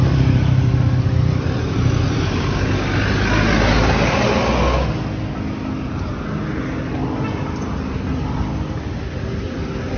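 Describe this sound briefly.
Street traffic: motorcycles and cars passing on the road.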